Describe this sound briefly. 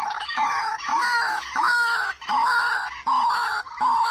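A rail known to Vietnamese trappers as quốc tơ (mặt lem) calling over and over.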